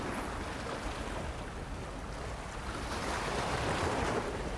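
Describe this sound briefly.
Wind buffeting the microphone over the wash of sea waves on a rocky shore.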